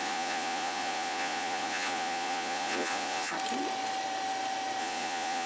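A few light clicks and knocks from handling the satellite receiver and its plugged-in cables, the sharpest about halfway through, over a steady faint whine.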